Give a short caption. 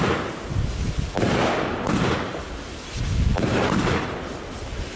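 Weco Stormy Flash 30 mm consumer firework battery firing shot after shot.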